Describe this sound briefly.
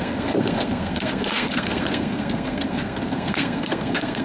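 Vehicle driving, heard from inside the cabin: steady road and engine rumble with scattered light rattles and clicks.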